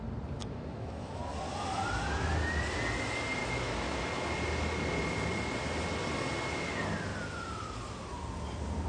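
Confetti tornado machine's blower running, with a loud rush of air as it blows confetti. A motor whine rises over about two seconds, holds steady, then falls away near the end as the blower winds down.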